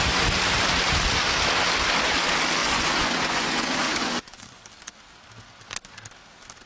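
Boat motor running steadily under way, with a rushing wash of wind and water over a low hum. It cuts off abruptly about four seconds in, leaving near quiet with a few faint clicks.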